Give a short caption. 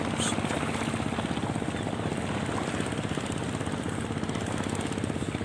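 Small boat's engine running steadily under way, an even drone with a constant pitch.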